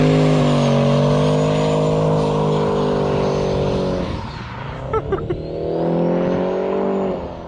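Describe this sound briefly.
1968 Pontiac Le Mans muscle car launching hard with its tyres spinning and smoking.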